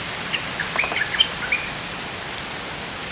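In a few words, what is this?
bulbul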